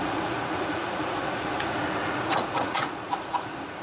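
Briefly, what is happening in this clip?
A steady, even machine whir like a fan or air conditioner.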